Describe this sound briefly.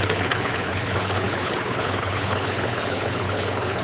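Diesel engine of a tractor-mounted front loader with a bale grabber running steadily as the machine drives and lifts a compressed bottle bale.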